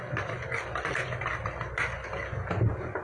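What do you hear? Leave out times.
Irregular light clicks and taps of a kitchen utensil knocking against a mixing bowl while thick puto batter is stirred and lifted.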